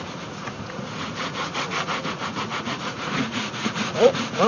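A scrub sponge rubbed rapidly back and forth over a cooler's surface, a rhythmic rasping of several strokes a second, scrubbing dried paint off with stain remover.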